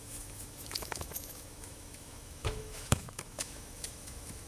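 A basketball bouncing on a concrete driveway: a few sharp thuds, the loudest about three seconds in, among lighter taps.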